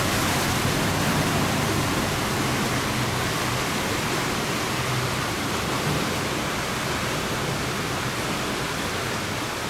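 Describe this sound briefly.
Steady rush of water pouring through a sluice gate.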